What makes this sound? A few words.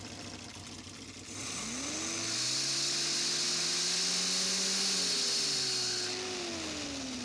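car engine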